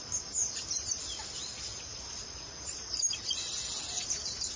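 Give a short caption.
Chestnut-capped blackbird (Chrysomus ruficapillus) singing: bursts of high chirps and quick whistled sweeps, coming thick and overlapping.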